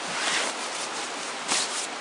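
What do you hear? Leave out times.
Heavy waterproof fabric of a Czech army bedroll, with its wool blanket inside, rustling and rubbing as it is rolled up by hand on grass, in a run of irregular swishes.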